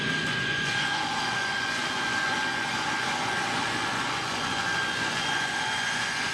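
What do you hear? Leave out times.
Table saw running at full speed with a steady high whine while its blade crosscuts a thick hardwood board pushed through on a crosscut sled.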